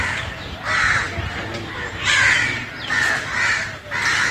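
Crows cawing over and over, a harsh call coming about once or twice a second.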